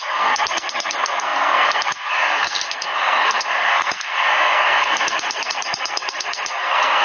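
Hammer striking a hot steel bar on an anvil: a fast run of ringing metal strikes over a steady rushing noise.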